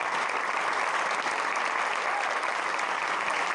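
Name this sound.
applause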